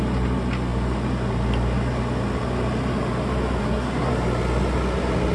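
An engine running steadily at one constant speed, a low even hum that does not rise or fall.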